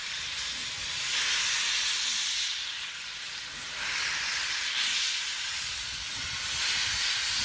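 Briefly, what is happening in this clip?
Steam locomotive No. 6201 Princess Elizabeth hissing loudly as steam blasts out at track level around its cylinders, swelling louder several times.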